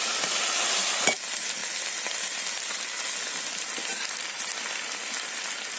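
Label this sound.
frying pan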